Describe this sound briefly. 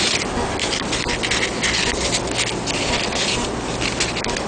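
Irregular crinkling and rustling with sharp clicks as a stiff sheet of material is handled and flexed in the hand.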